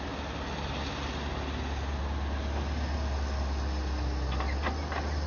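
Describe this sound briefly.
Cat 312B hydraulic excavator's diesel engine running under load while it digs and dumps soil into a dump truck, its low hum swelling and easing through the work cycle.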